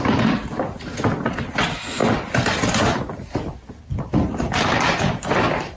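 A paper gift bag being handled and folded, crinkling and rustling in irregular bursts, with a few light knocks as a cardboard box is lifted out and set down.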